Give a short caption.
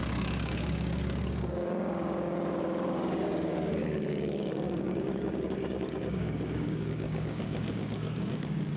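Several vintage cars' engines running as they drive past.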